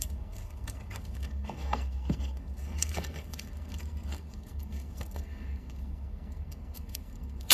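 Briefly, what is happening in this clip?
Plastic shrink-wrap crinkling and rustling in irregular bursts as wrapped books are handled and lifted from a cardboard box.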